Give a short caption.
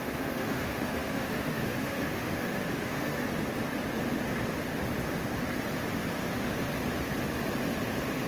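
Heavy rain falling with wind.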